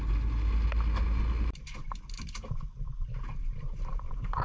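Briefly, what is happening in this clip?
Small open fishing boat at sea: a steady low rumble of wind and water against the hull with irregular knocks.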